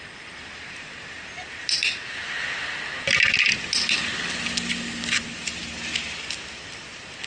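Dog's collar and leash hardware clinking and jingling as the dog is handled: a sharp double clink about one and a half seconds in, a loud burst of jingling a little after three seconds, then scattered light clinks that fade out.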